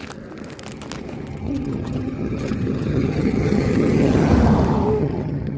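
A vehicle passing close by: a rushing noise that swells for about four seconds, is loudest about four and a half seconds in, then fades.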